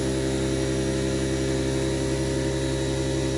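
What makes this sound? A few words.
air compressor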